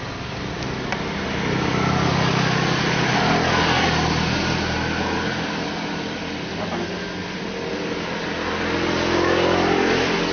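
Motor vehicles passing by, twice: each engine and tyre noise swells up and fades away, the first peaking about three seconds in and the second, louder one about nine seconds in.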